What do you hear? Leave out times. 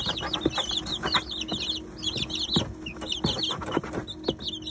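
A brood of 19-day-old chicks peeping continuously as they feed, with frequent light taps of beaks pecking at grain and the feeder, over a steady low hum.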